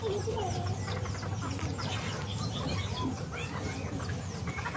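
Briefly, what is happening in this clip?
Chickens clucking in the background.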